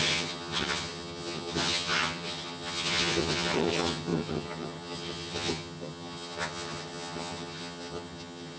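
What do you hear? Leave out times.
Paper wrapping in a shoe box rustling and crinkling as the shoes are handled and lifted out, with a few light knocks.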